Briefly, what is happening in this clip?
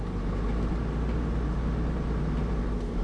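A 1994 Dodge Cummins pickup's 5.9-litre inline-six turbodiesel heard from inside the cab, running steadily under load as the truck plows snow. Its note shifts in level and pitch a few times as the truck moves.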